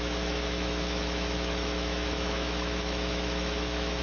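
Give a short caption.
Steady electrical hum with a constant hiss on the nest-box camera's audio feed.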